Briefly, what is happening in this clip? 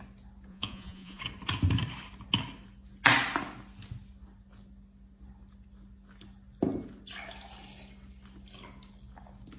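Close-miked eating sounds: wet chewing and mouth noises from someone eating sushi, broken by scattered short clicks and knocks of utensils. A faint steady low hum runs underneath.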